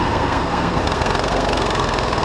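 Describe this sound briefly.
Go-kart's small petrol engine running hard under the driver, its pitch climbing and dropping again and again as the kart speeds up and slows down around the track.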